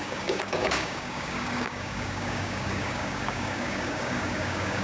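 Static hiss from a CRT television's speaker with no signal, with a few clicks and crackles around the first second as an RCA plug is handled at its AV input; from about two seconds in, a steady low mains hum joins the hiss.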